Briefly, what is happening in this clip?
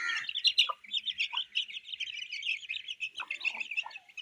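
Aseel chicks peeping continuously in rapid, high chirps as they feed.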